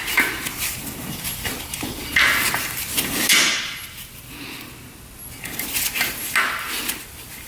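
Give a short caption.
Small metal parts of a 1980 Suzuki RM125's clutch release arm being worked by hand: irregular metallic clicks and clinks with short scrapes, as the arm and its return spring are fitted and adjusted.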